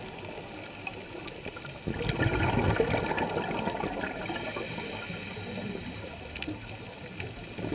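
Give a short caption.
Scuba diver's regulator exhaling underwater.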